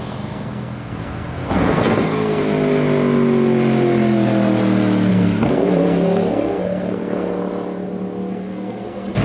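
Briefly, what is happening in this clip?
Motorcycle engines and exhausts as several bikes ride past one after another, each engine note climbing and dropping as the rider opens the throttle and shifts gear through a bend.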